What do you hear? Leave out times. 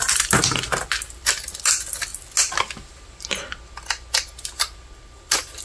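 A thin metal pick scraping and chipping caked, dried mud off an RC car's chassis: faint, irregular scratches, crunches and sharp ticks as flakes of dirt break away.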